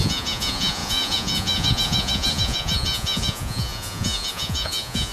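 Ashy prinia calling, a fast, steady series of short repeated high notes, about six a second, with a brief break about three and a half seconds in.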